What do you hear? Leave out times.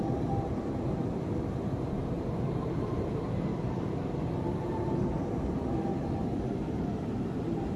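Steady low rumble and hum heard inside an enclosed observation-wheel gondola as the wheel turns.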